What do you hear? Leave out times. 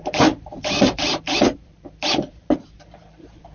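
Plywood parts of a small wooden bird table being handled on a wooden workbench: a string of short knocks, taps and scrapes of wood on wood, with short silent gaps between them.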